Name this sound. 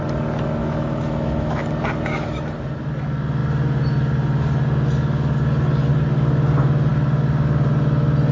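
hum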